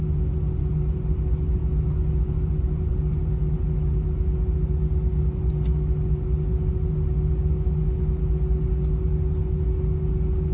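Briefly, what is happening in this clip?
Cabin noise of an Airbus A320-232 taxiing after landing: a steady low rumble with a constant hum from its IAE V2500 engines at idle and the cabin air system.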